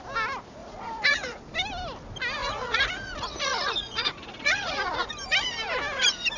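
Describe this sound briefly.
A flock of herring gulls calling over and over, with many overlapping squawking and laughing calls.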